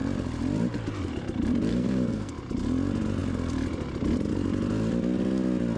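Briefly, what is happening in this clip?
KTM two-stroke dirt bike engine under load at low trail speed, its revs rising and falling again and again with short throttle blips.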